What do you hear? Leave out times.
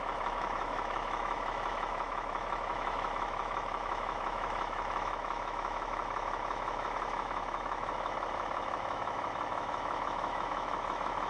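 Big-rig diesel engine running steadily, heard close up from the truck's front bumper, with a few small shifts in pitch.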